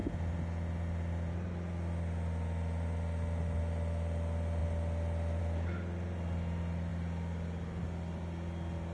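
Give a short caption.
Hitachi Zaxis 50 mini excavator's diesel engine running steadily while the boom and arm are worked.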